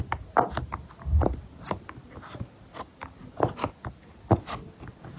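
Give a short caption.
Purple elastic silicone pop-it fidget toy having its bubbles pressed one after another.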